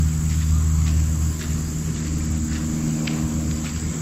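Outdoor ambience: a steady low hum under a faint hiss, with a few faint scattered ticks.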